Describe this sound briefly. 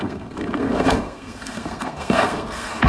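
A cardboard box and its paper packaging being opened and handled: stretches of rustling, rubbing and tearing, with a few sharp knocks.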